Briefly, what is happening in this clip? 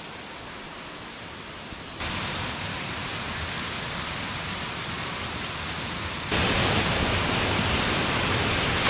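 Water pouring over a dam wall as a man-made waterfall, a steady rushing with no break.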